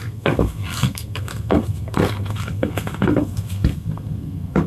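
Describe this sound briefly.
High-heel footsteps of platform sandals with cork-covered heels and soles on a wooden floor.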